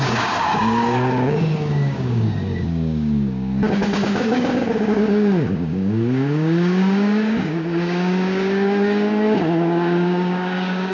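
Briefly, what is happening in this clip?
Citroën C3 R5 rally car's turbocharged 1.6-litre four-cylinder engine driven hard, its revs climbing and dropping again and again through gear changes and braking as the car approaches and passes.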